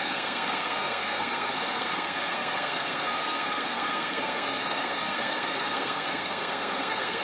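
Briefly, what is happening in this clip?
Mowing machine's engine running steadily under load while it cuts a grassy slope. It makes a continuous drone with a high whine, growing slightly louder over the stretch.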